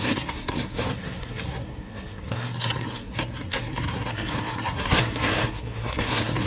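Small hand trowel scraping and packing gritty quick-setting concrete mix around the base of a steel fence post: a run of short, irregular scrapes, under a steady low hum.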